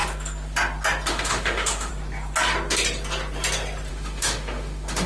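Irregular small metallic clicks, taps and scrapes of hands fitting a heating thermostat's sensing bulb and its small metal clip onto a copper heating pipe inside an open gas boiler, over a steady low hum.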